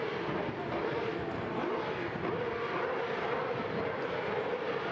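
Honda RA300's 3.0-litre V12 racing engine running at high revs, its pitch rising and falling as the car changes speed, over a steady wash of circuit noise.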